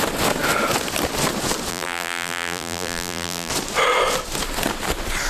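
A freshly shot wild turkey gobbler, held up by the neck, beating its wings in death throes: rapid, repeated wing flaps. A short voice-like call near four seconds in.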